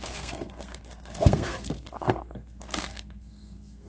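Clear plastic packaging crinkling and rustling as it is handled, with a soft thump about one and a half seconds in. It goes quieter over the last second.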